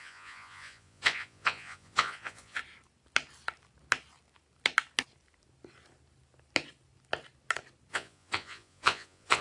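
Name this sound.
aerosol can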